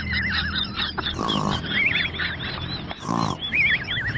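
Dog howling in long, warbling calls that waver up and down in pitch, with two short, louder bursts about one and a half seconds in and again a little after three seconds.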